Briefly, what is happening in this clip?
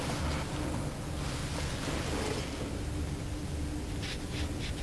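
Steady hiss with a low hum of background noise, over which a calligraphy brush makes faint short scratches on paper as characters are written.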